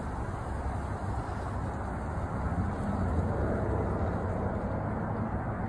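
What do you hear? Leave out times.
Air ambulance helicopter's rotor and turbine noise, a steady heavy whir with a low rapid beat.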